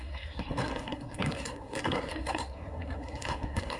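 A plastic sweets packet crinkling as it is handled and opened for a sweet, with scattered short crackles, the sharpest about one and a half seconds in.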